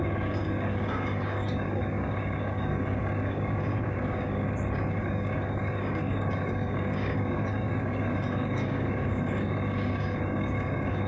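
Steady low hum of aquarium equipment, unchanging throughout, with a faint hiss over it.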